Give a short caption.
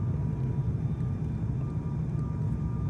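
ATR-72 twin-turboprop engines and propellers droning steadily in the cabin on final approach, with faint steady whining tones.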